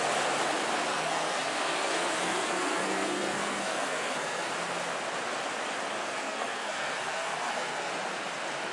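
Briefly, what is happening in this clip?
Steady hiss of floodwater splashing and spraying from the wheels of vehicles driving through a flooded street.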